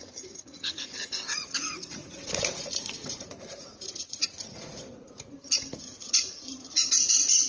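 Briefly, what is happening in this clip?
Budgerigars chirping and chattering in short repeated bursts.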